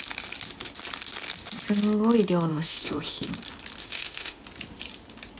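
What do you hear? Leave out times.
Plastic skincare sample sachets crinkling as they are handled and sorted through, a dense run of small crackles.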